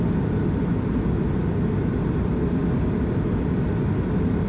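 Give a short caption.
Airbus A220 in flight, heard inside the cabin over the wing: its Pratt & Whitney PW1500G geared turbofan engines and the airflow make a steady, loud, deep rush, with a few faint even hums in it.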